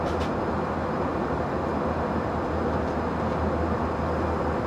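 Steady cabin noise of an Airbus A321 in flight: an even rush of air over a low engine drone. A brief faint click comes about a third of a second in.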